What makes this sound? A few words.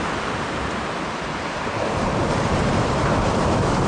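surf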